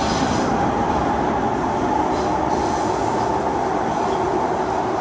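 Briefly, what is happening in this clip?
Kawasaki C151 MRT train running in an underground tunnel, heard from on board: continuous rumbling running noise with a sustained high tone that drifts slowly in pitch.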